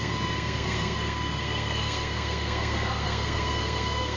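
Engine-driven water pump running steadily, pumping out floodwater: a constant low drone with a thin, steady high whine over it. Two brief hisses come about one and two seconds in.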